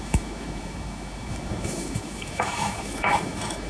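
Tweezers clicking and tapping as they are handled: one faint click near the start, then three sharp clicks in the second half, the last the loudest.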